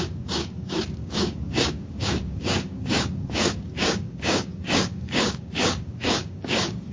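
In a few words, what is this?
scrub brush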